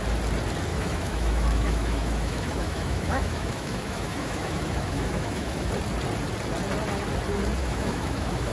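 Heavy rain pouring down in a steady hiss, with water spilling off a roof edge.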